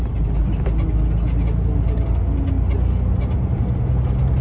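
Interior noise of a moving Stagecoach coach heard from a passenger seat: a steady low engine and road drone.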